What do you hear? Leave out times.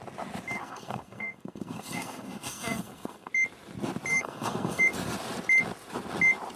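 Avalanche transceiver (ARVA) in search mode, beeping as it picks up a buried transmitter.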